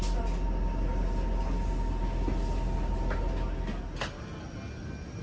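Steady low rumble of a vehicle in motion, heard from on board, with a faint steady whine. Both ease off about four seconds in, marked by a sharp click.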